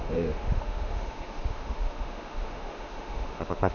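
Fast river current rushing steadily, with an uneven low rumble.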